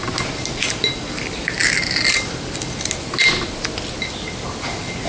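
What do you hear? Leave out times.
Glass jars and wooden lids being handled: scattered light clinks and taps, some with a short glassy ring.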